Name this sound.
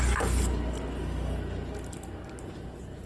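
ladle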